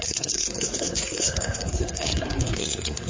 Sound effects > Human sounds and actions
chew crispy fried potato